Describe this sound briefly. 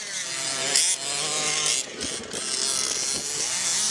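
Small two-stroke petrol engine of an HPI Baja large-scale RC buggy at racing speed, revving up and down over and over as the throttle is worked.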